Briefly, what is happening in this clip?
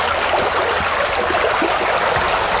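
Running water trickling steadily, with short high chirps now and then.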